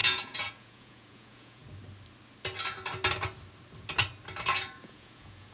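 Allen wrench clinking and scraping against the perforated metal drum of a Miele tumble dryer as the 5 mm Allen screws locking the rear bearing are tightened, in three short bursts.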